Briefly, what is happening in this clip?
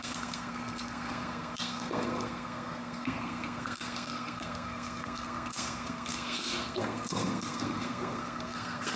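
Close-up eating sounds of a person eating mud crab in coconut sauce by hand: wet sucking and slurping at the fingers and shell, lip smacks and chewing, heard as many short irregular clicks. A faint steady hum lies underneath.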